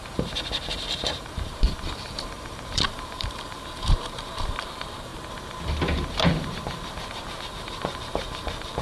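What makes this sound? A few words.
marker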